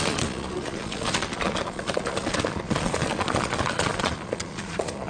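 Footsteps on a hard floor: a string of light, irregular clicks over a low steady hum.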